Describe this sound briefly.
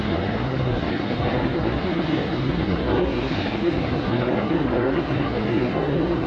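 Boeing 747 jumbo jet's four jet engines running steadily at low taxi power as the aircraft rolls slowly past: an even roar with a steady hum and a faint high whine.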